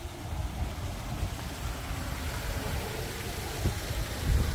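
Steady rushing noise with a heavy low rumble, growing slightly louder as it goes.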